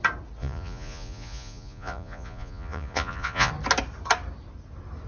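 Light, irregular clicks and crunches of footsteps on a path of wooden stepping stones and dry leaves, over a low steady rumble; the clicks come closest together a little past the middle.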